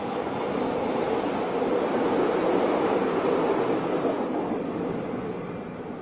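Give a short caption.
Three-car CPH class rail motor set approaching and running past.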